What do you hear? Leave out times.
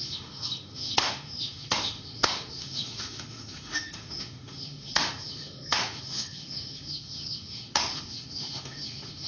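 Sharp clicks and knocks of pieces of banana stem and thin bamboo skewers being handled and pressed together, a dozen or so scattered through, over a constant rapid high-pitched chirping.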